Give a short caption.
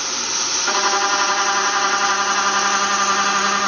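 Benchtop CNC milling machine cutting a small metal part, with a steady hiss of mist coolant over the spindle and cutting noise.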